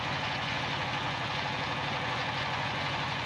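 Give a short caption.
Sawmill circular saw ripping a teak log lengthwise, with the saw's engine running steadily under load.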